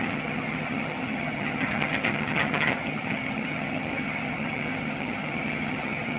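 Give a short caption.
JCB 3DX backhoe loader's diesel engine running steadily while the backhoe works.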